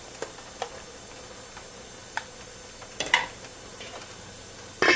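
Light, separate clicks and taps of a spoon against a steel pot and a bowl as tomatoes are fished out of boiling water. There are a few single taps, then a louder clatter near the end.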